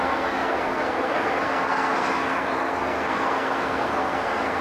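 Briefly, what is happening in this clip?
Steady mechanical hum with a constant rush of noise, even and unchanging.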